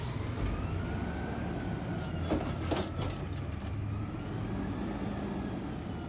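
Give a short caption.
CNG-powered Mack LEU garbage truck running and revving as its hydraulics lift a McNeilus Pacific carry can over the cab to dump it into the hopper. A whine rises and falls over and over, with several sharp metal bangs.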